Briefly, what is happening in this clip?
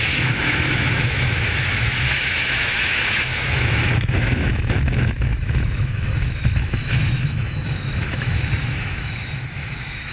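Wind rushing over the helmet camera's microphone in skydiving freefall.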